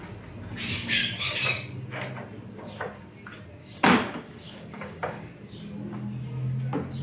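Hand tools clinking and knocking against metal in a van's engine bay as the dead battery is worked on: scattered clicks and taps, with one louder knock about three and a half seconds in.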